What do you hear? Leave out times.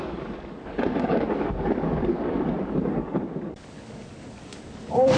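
Thunderstorm: thunder rumbling over steady rain.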